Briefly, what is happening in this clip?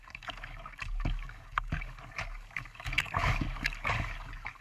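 Creek water rushing and splashing against a kayak's bow close to the microphone as it runs through choppy riffles, swelling into louder bouts of splashing several times.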